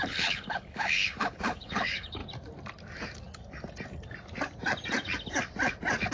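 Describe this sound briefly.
Ducks quacking and chattering in quick runs of short calls, coming in several clusters with brief lulls between.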